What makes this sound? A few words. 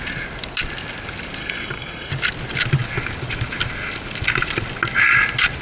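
ice axe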